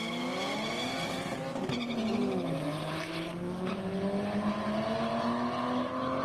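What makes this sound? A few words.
race car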